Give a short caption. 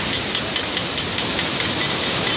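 Fast mountain river rushing through whitewater rapids: a loud, steady roar.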